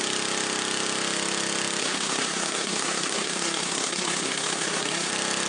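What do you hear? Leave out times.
1977 Briggs & Stratton Model 8 3 hp single-cylinder engine running steadily on its water pump, fitted with a new muffler, at a speed the owner finds a little high.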